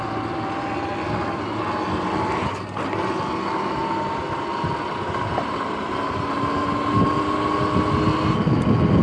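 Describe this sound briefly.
Sur-Ron X electric dirt bike's motor and drivetrain whining under way.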